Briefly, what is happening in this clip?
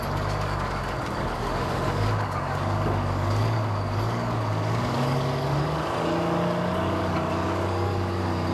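Detroit Diesel two-stroke engine of a White 4000 semi truck running as the truck pulls away, its revs rising and falling over and over.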